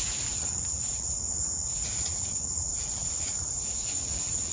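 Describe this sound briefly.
Steady high-pitched insect chorus, with faint scattered rustles and scratches of chickens foraging in dry leaf litter.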